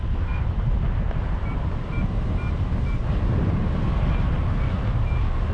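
Wind buffeting the microphone: a loud, steady, gusting rumble.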